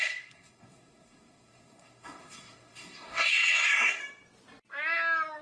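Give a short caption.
Domestic cats meowing, several cats one after another.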